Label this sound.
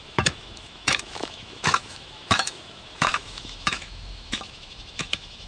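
hoe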